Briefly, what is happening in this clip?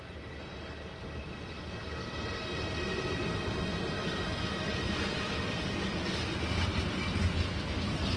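Electric freight train passing close by.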